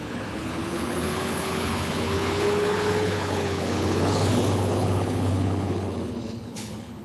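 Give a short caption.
Fire trucks' engines running.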